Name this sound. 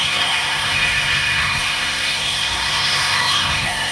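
hair clippers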